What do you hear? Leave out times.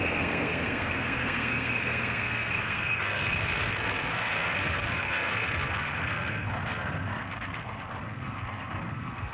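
Jet aircraft engines.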